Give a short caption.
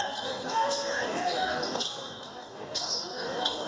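Basketball bouncing on a hardwood gym floor during live play, with voices from the crowd and bench behind it in a large, echoing gym.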